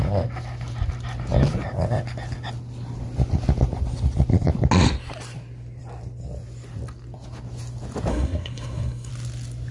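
Boston terrier puppies making short play noises, a quick run of them building to one loud, sharp burst about four and a half seconds in.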